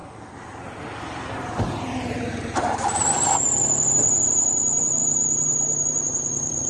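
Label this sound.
car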